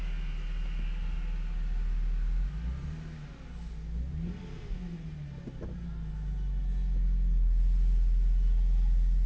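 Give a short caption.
2007 GMC Acadia's 3.6-litre V6 idling steadily at about 1,000 rpm in Park, a low even hum.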